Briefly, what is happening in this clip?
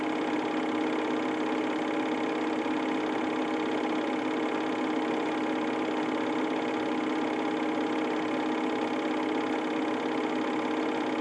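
Home-movie film projector running: a steady mechanical whir with a constant hum of several fixed tones.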